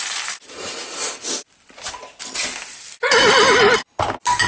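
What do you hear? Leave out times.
Frying pan knocking and clattering on a gas hob's metal pan supports as it is batted about, with a run of sharp knocks and clinks.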